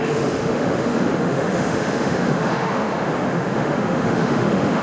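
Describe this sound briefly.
Continuous loud noise of ice hockey play in an indoor rink, with skate blades scraping the ice now and then.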